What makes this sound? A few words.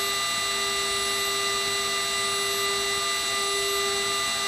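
electrical hum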